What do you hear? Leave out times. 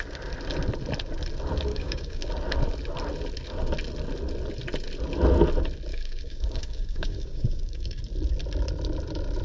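Muffled underwater noise picked up by a camera in its housing: a steady low rush of water with many scattered faint clicks, swelling louder a couple of times.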